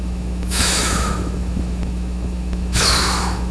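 Breathy smoking sounds: two hissy drags on a joint, each just under a second long and about two seconds apart, over a low steady hum.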